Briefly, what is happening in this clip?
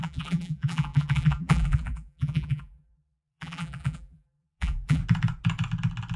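Typing on a computer keyboard in rapid runs of keystrokes, broken by short pauses.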